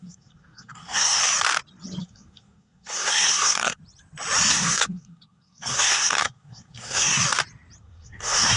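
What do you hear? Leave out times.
Small electric drill boring vent holes in an orange plastic controller housing, running in about eight short bursts, one for each hole.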